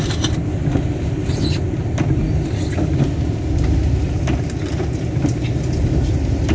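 Steady low rumble of a car heard from inside the cabin, with a few faint scattered clicks.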